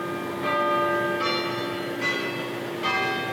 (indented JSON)
{
  "title": "Attic of 6 Place Sainte-Croix, Angers, France - (594 ORTF) Catherdal bells",
  "date": "2019-08-19 19:00:00",
  "description": "Bells of the Cathedral recorded from an attic of a tenement house.\nRecorded with ORTF setup of Sony PCM D-100",
  "latitude": "47.47",
  "longitude": "-0.55",
  "altitude": "48",
  "timezone": "Europe/Paris"
}